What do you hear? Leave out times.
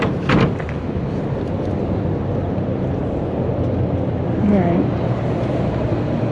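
Rummaging through a steel dumpster: cardboard boxes and plastic bags rustling and crinkling.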